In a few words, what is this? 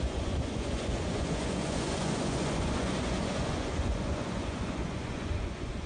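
ocean waves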